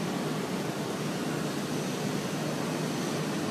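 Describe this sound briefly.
Steady, even rushing noise of a steel foundry floor during bottom-pour casting from a ladle, with flames burning off the tops of the moulds.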